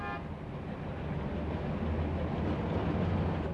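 Steady low engine rumble of a fuel-powered Karachi tram with street traffic, slowly growing louder. A short high tone sounds right at the start.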